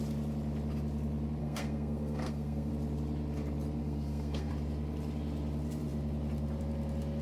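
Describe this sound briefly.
Yanmar mini excavator's diesel engine running steadily at working speed, with many sharp clicks and knocks scattered irregularly throughout.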